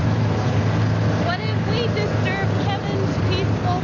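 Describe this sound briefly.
Gator utility vehicle's engine running steadily with a low hum as it drives along a dirt trail.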